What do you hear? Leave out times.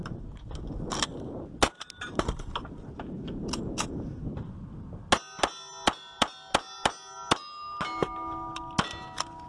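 Gunshots fired in quick strings at steel plate targets, each hit answered by a bright, ringing clang of the steel.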